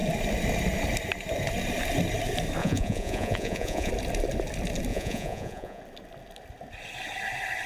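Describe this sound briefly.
Scuba diver breathing underwater through a regulator: long bubbling exhalations alternate with three shorter hissing inhalations that carry a steady tone.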